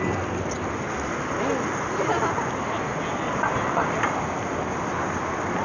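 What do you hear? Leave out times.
Busy city street traffic at a crosswalk: a steady wash of car noise with vehicles moving close by, and passers-by talking in the background.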